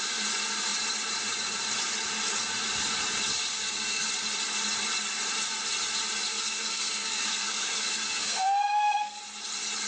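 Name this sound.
steam locomotive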